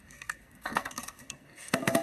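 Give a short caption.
Tap water running into a plastic basin as hands rinse live loaches, with a few sharp knocks.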